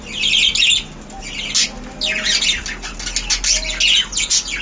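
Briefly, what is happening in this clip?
A flock of budgerigars chattering: many short, warbling chirps and squawks overlapping one another.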